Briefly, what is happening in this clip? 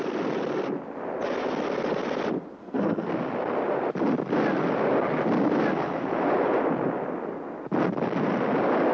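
Battle sound on an old newsreel soundtrack.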